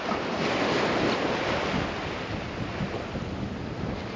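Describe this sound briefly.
Small surf breaking and washing up the beach, with wind buffeting the microphone.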